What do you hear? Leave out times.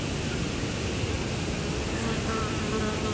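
Flying insect buzzing, coming and going, over a steady background hiss.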